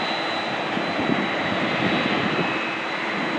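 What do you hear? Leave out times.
Jet airliner engines.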